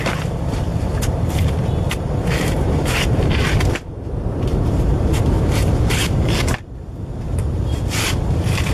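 Machete cutting and tearing away the fibrous outer sheaths of a banana trunk: a run of crisp snapping and ripping strokes over a steady low rumble, which dips briefly twice.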